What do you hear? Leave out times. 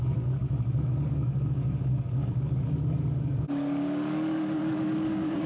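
Turbocharged LS V8 drag car's engine running with a steady note.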